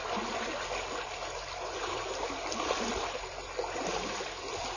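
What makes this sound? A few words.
stream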